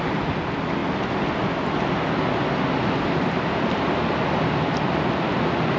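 Fast, high river water rushing past in a steady, even roar with no breaks or changes.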